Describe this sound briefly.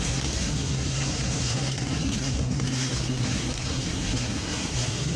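Heavy rain drumming on a car's roof and windshield, heard from inside the cabin while driving.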